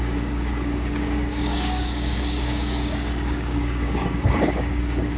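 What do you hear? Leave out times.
Bobcat skid-steer loader's diesel engine running steadily while its backhoe attachment digs sludge from a drain.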